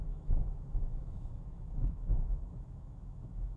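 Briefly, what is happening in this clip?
Low, steady rumble of a car driving, road and tyre noise.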